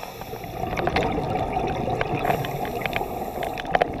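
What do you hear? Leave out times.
Scuba diver breathing through a regulator underwater.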